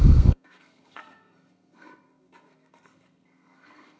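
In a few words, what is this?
spatula stirring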